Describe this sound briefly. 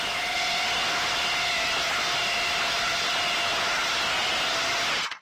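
Armattan Gecko 3 FPV quadcopter's motors and propellers whining in flight, the pitch gliding up and down with throttle.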